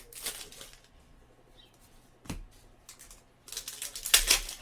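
Hands crinkling and tearing a trading-card pack wrapper and handling cards. There are short rustles, one sharp tap about two and a half seconds in, and the loudest crinkle near the end.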